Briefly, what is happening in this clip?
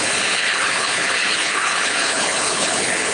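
Steady loud hiss of steam from a standing rebuilt Bulleid light pacific steam locomotive.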